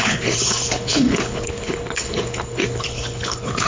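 Close-up eating sounds: a person chewing grilled catfish and rice, with irregular small mouth clicks and wet smacks and one sharper click near the end.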